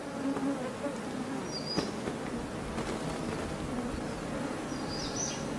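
Insects buzzing steadily around a waterhole, with two short high bird chirps, about one and a half seconds in and again a little after the middle.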